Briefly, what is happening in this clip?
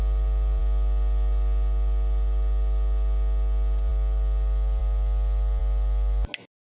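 Loud, steady electrical hum: a deep buzz with many even overtones, like mains hum.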